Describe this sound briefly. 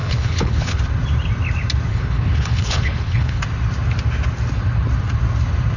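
Plastic instrument-cluster bezel of a Porsche 944 Turbo dashboard being lifted and worked free, giving a scattering of small clicks and creaks, over a steady low background rumble.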